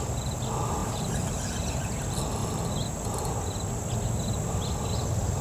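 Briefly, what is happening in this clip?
Riverbank ambience.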